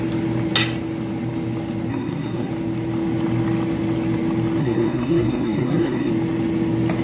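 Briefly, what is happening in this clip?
Breaded shrimp deep-frying in hot oil in a stainless steel saucepan, a steady bubbling sizzle over a steady low hum. A few sharp clicks sound over it.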